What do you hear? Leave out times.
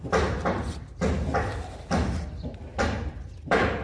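Hand-held rubbing strokes, a small red part worked against a folded white paper sheet.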